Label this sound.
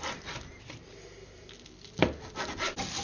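frying pan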